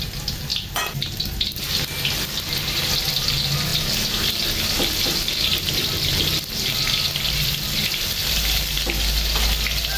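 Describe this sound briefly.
Green onion and chili paste frying in hot oil in a steel wok.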